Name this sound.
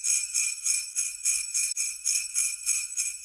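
sleigh bells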